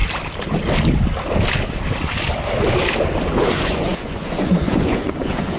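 Wind buffeting the microphone in a steady low rumble, with footsteps on a gravel path recurring a little more than once a second.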